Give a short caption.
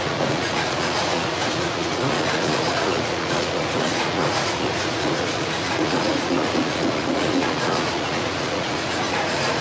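Electric cotton candy machine running steadily, its heated spinning head throwing out sugar floss as it is wound onto a stick: a constant mechanical hum with an even noise over it.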